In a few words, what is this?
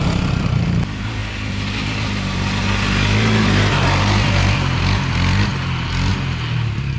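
ATV engine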